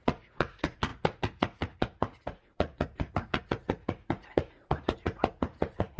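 An open hand slapping a paper drawing lying on a bed, over and over in a fast, even run of about three slaps a second, with two brief breaks.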